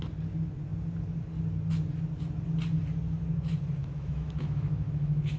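Sharp slaps and clicks of M1 rifles being handled in a silent rifle drill, seven or so spaced irregularly about half a second to a second apart, over a steady low rumble.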